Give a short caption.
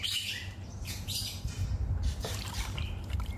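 Short rasping scrubbing strokes of a piece of fruit skin rubbed over an adenium's bark, with birds chirping and squawking and a steady low hum underneath.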